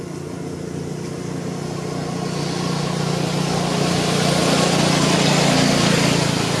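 A motor vehicle passing by: engine hum and road noise grow louder, peak about five and a half seconds in, then fade away.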